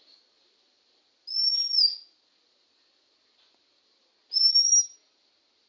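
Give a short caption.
Male Oriental magpie-robin whistling.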